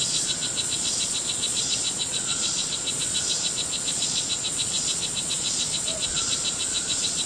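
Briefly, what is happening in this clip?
Rainforest insect chorus.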